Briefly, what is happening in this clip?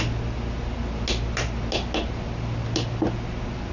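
Buttons and knobs on a small V8 live sound card clicking as they are pressed and turned, in irregular clicks that often come in pairs, over a steady low hum.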